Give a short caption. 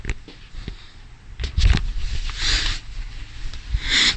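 Handling noise with no vacuum motor running.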